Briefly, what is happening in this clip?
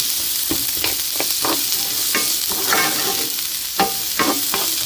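Chopped onion, garlic and ginger sizzling in hot olive oil in a textured stainless-steel frying pan, with a steady hiss. A wooden spatula scrapes and knocks against the pan over and over as the mixture is stirred.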